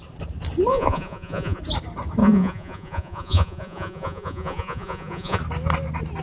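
A bulldog-type dog panting.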